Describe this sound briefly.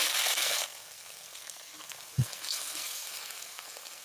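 Batter-coated potato fritters frying in hot oil in a wok.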